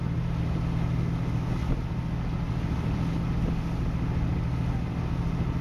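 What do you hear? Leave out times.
Engines of the passenger ferry Ile de Vacances II running steadily under way, a loud unchanging low hum with the hiss of water and wind over it.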